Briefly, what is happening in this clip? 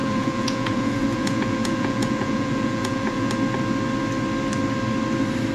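Steady drone of countertop cooker fans, with a constant whine over a low hum; an 11-in-1 multi-cooker roasting a chicken is called noisy.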